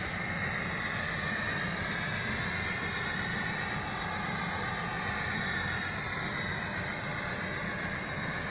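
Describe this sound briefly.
HO-scale model diesel locomotive running along the track with a train of tank cars.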